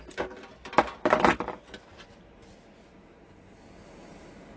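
Thin sheet-metal cone, cut from a saucepan lid and pop-riveted, being handled and picked up off a table: a few sharp metallic knocks and scrapes in the first two seconds.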